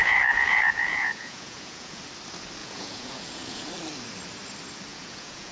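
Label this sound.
frog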